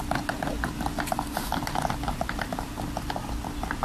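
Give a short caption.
Wheeled suitcase rolling over brick platform paving.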